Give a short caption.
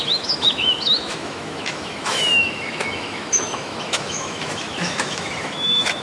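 Outdoor ambience: small birds chirping now and then over a steady background hiss, with a few brief soft clicks and rustles.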